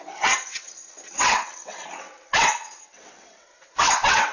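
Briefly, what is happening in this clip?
Dog barking.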